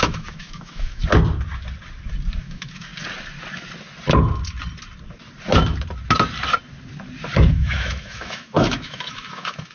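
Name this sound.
knocks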